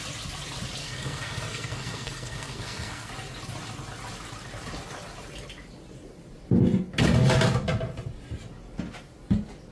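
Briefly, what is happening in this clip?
Kitchen dishes, pots and cutlery clattering and knocking at irregular moments.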